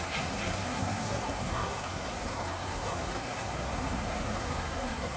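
Steady rush of high-pressure water jets spraying a Scania haul truck and the muddy ground, over a low engine rumble.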